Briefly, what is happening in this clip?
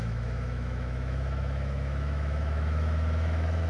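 2006 TUG MA50D25 baggage tow tractor's engine running as the tractor drives, with a steady pitch.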